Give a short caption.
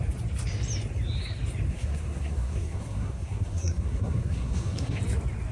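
Chickens pecking at salad scraps on dirt, with scattered light taps and clicks.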